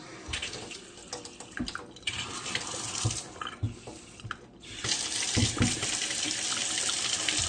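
Newly installed single-handle kitchen faucet turned on for its first run, water pouring into a stainless steel sink. The flow starts unevenly in bursts, then settles into a steady, louder stream from about five seconds in.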